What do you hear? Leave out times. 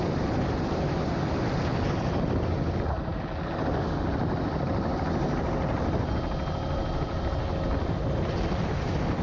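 Helicopter engine and rotor noise heard from on board in low flight, a steady loud drone.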